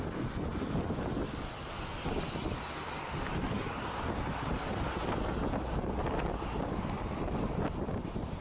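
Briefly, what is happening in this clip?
Steady road and wind noise from a car driving on an expressway, with wind buffeting the microphone.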